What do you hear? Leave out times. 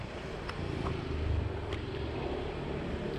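Street traffic noise.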